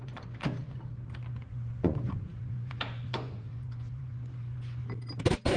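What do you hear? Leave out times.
Cordless impact wrench running in short bursts, tightening the nuts on a truck suspension torque rod.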